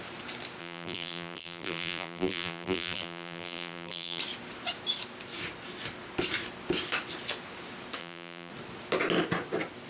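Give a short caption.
Irregular light clicks, taps and short scrapes of a craft blade and hand tools working green barley straws on a marble cutting board.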